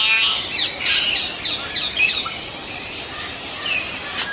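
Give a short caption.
Common hill myna calling.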